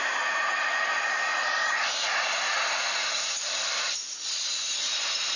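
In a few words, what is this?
water spray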